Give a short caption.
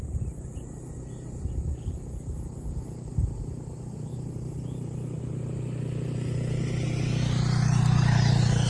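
Motor vehicle engine running steadily.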